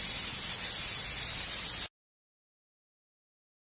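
Steady hiss of rain and water on a flooded street, which cuts off abruptly about two seconds in and is followed by complete silence.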